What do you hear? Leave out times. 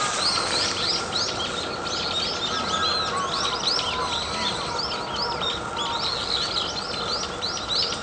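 Small birds chirping busily, many short high calls overlapping throughout, over steady outdoor background noise with a faint continuous hum.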